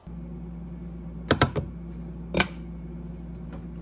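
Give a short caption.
Steady electric hum of a running kitchen appliance, with several sharp clinks of ceramic bowls being handled on the counter.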